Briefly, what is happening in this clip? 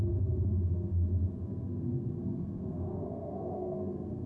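A low, droning rumble with sustained deep tones from the soundtrack of a projected video artwork playing in the hall.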